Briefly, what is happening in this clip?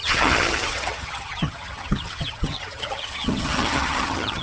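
Water from a hose pouring into plastic basins and buckets, splashing and churning as they fill. The pour swells and eases in stretches, with a few short knocks among it.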